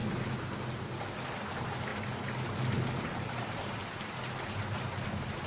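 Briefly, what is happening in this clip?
Steady rain falling.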